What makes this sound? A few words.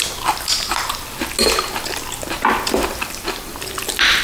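chopsticks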